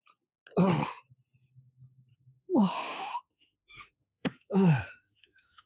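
A man's forceful exhalations and grunts of effort, four of them about two seconds apart, each dropping in pitch, the strain of doing burpees with a push-up and shoulder press while holding a sandbag.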